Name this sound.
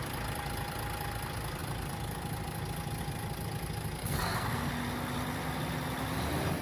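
truck engine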